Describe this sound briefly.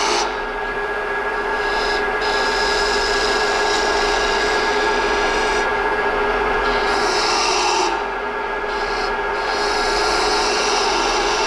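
Detail gouge cutting a wooden spindle on a running wood lathe: the hiss of the cut over the lathe's steady hum, in several passes with short lulls between them.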